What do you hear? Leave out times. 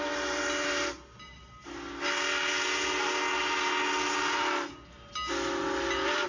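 Steam whistle of Canadian National 2-6-0 steam locomotive No. 89 blowing the grade-crossing signal, long, long, short, long, each blast a chord of several tones. Afterwards the locomotive's bell rings and the passenger coaches roll past, wheels clattering over rail joints and slowly getting quieter.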